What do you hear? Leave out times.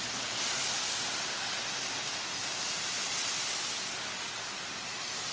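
Traffic on a flooded street: a steady hiss of tyres through standing water, swelling several times as vehicles pass.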